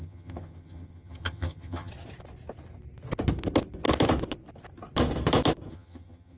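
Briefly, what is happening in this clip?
Scattered clicks, knocks and rustling of hands working a cable through a connector into a metal electrical box.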